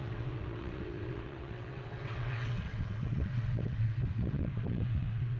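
Challenger self-propelled windrower's diesel engine running steadily as the machine mows, a constant low hum. From about halfway in, irregular low rumbles rise over it.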